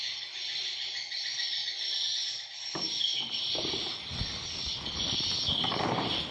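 Many swiftlets twittering together inside a swiftlet house, a dense, steady high-pitched chatter. About halfway in, a lower rustling with a few soft knocks joins the chatter.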